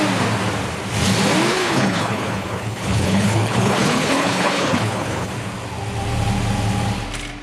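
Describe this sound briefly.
1966 Ford Mustang's engine idling with repeated throttle blips.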